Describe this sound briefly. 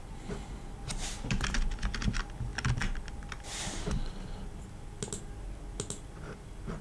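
Typing on a computer keyboard: scattered, irregular key clicks in short groups with pauses between.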